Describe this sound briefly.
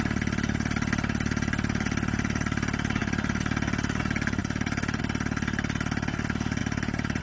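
Pneumatic DTH drilling rig running steadily while it drills into rock, a loud mechanical racket with an engine-like hum.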